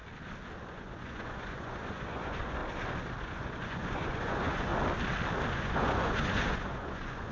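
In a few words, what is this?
wind noise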